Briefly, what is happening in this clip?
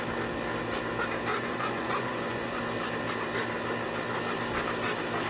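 A dog panting while playing.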